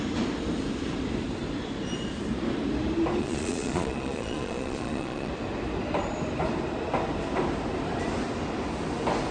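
New York City Subway train pulling out of the station: a steady rumble with a motor whine that rises in pitch as the train picks up speed. From about five and a half seconds in, the wheels click over rail joints in a quickening run of clacks.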